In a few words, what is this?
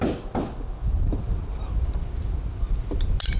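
crimping tool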